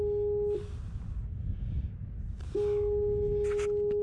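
Minelab CTX3030 metal detector sounding a steady mid-pitched tone twice, each held about a second and a half, with a few sharp clicks near the end.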